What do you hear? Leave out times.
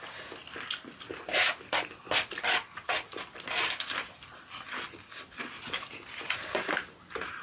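Chewing and mouth sounds of people eating raw squid sashimi wrapped in leaves: irregular wet smacks and crunches, with no steady rhythm.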